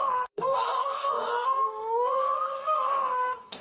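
A child's voice held in one long, high-pitched wail, rising and falling gently for about three and a half seconds, broken by a short dropout about half a second in.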